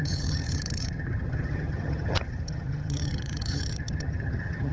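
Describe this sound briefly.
Steady drone of a fishing boat's engine, with faint clicks and whirring from a baitcasting reel winding in line against a fish.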